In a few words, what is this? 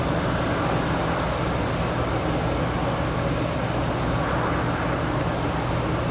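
aircraft engine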